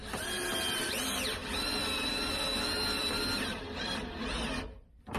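Cordless drill-driver driving a screw into the window frame. The motor whines in a short run that rises then falls in pitch, then a longer steady run that stops about five seconds in.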